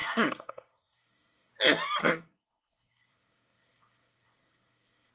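A man clearing his throat twice: once at the start, and again about two seconds in. After that there is only a faint low room hum.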